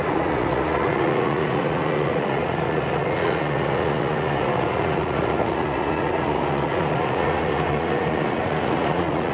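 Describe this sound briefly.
Scania L94UB bus's rear-mounted diesel engine running hard under way, a loud steady thrash heard from inside the passenger saloon, its low note shifting a couple of times with changes in load or gear through the ZF automatic gearbox.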